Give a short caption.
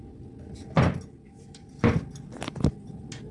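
Keys on a carabiner ring jangling and the steel cable of a fridge lock clicking against its plastic lock body as it is handled.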